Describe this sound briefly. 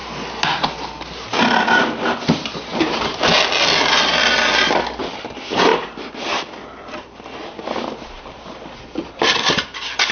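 Unpacking noise: a cardboard box and its foam packing are handled.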